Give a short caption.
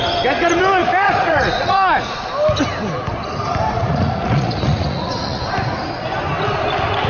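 Basketball dribbled on a hardwood gym floor.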